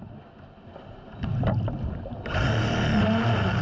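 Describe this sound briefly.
Scuba diver breathing through a regulator underwater.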